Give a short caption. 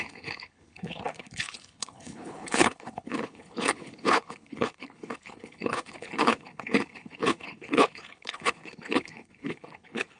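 Rice being tipped into a ceramic bowl of pork-and-rice soup and mixed in with wooden chopsticks.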